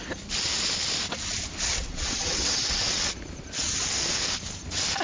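Aerosol can of horse spray paint spraying onto a horse's coat: a hiss in a series of bursts about a second long, cut by short pauses.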